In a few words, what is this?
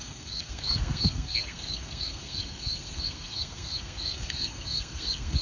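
outdoor ambience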